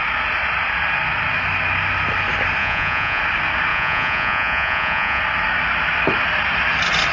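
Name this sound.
TV static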